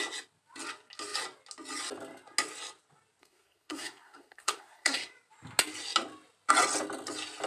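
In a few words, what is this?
spatula stirring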